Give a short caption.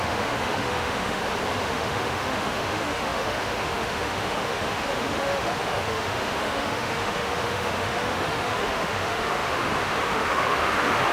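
River water rushing over a stone weir.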